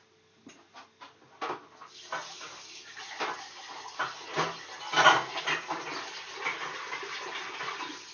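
Water running and splashing in a kitchen, with a few clinks of dishes at the start.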